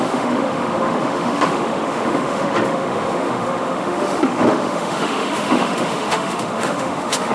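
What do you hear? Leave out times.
Onboard running sound of a JR Kyushu 103-1500 series electric train, heard inside the motor car.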